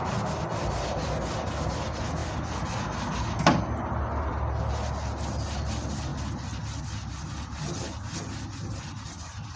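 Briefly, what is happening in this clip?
Hand wet-sanding of filler primer on a car's steel front wing.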